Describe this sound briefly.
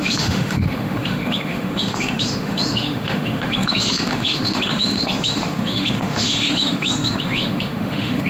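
A brood of newly hatched chicks peeping nonstop, a dense chatter of short high chirps, over a steady low hum.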